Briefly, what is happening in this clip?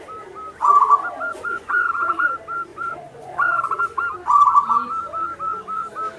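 Zebra dove (perkutut) cooing.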